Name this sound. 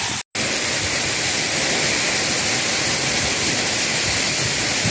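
waterfall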